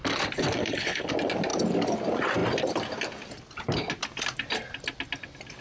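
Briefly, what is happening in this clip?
A plastic fishing kayak being shifted on a wheeled kayak cart against a pickup's tailgate and bed.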